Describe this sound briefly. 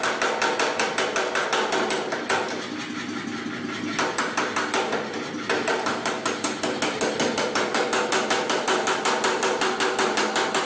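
Pneumatic power hammer forging a red-hot bar.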